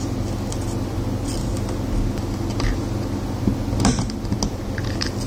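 Soldering iron pressing copper desoldering braid onto circuit-board pads: scattered small clicks and crackles, the sharpest about three and a half seconds in, over a steady low hum.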